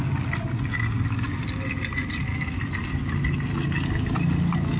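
A screwdriver turning the screw of a plastic toy train's battery cover, making a few faint clicks and scrapes over a steady low hum.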